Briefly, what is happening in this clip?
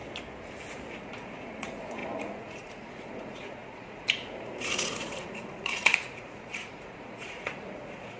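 Close-up mouth sounds of chewing crisp raw vegetables and salad, with sharp crunches and clicks scattered through.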